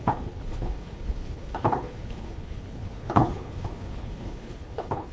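Four light clicks about a second and a half apart, from hands handling a dial test indicator and rotary table setup on a milling machine table.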